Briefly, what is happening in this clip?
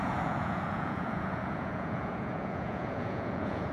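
The four turbofan engines (GE CF6-50E2) of a Boeing E-4B, a modified 747-200, running on final approach. The roar grows steadily louder as the jet closes in, with a shifting, whooshing sweep in the upper range.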